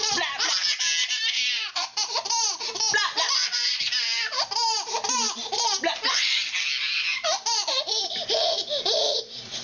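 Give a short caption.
A toddler laughing hard, in long, almost unbroken runs of giggles, with a couple of short breaths between them.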